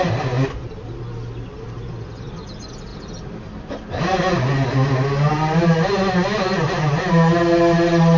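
A gardening crew's motorised garden tool buzzing at high speed. It drops back about half a second in, then speeds up again about three and a half seconds in, with a slightly wavering pitch.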